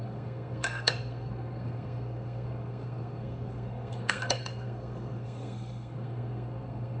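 Metal spoon clinking against a glass mixing bowl while scooping cream cheese mixture: two quick pairs of light clinks, about a second in and again about four seconds in, over a steady low hum.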